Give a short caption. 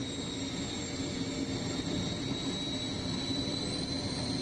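Homemade turbojet engine built from a truck turbocharger running steadily: a loud rushing noise with a high turbine whine.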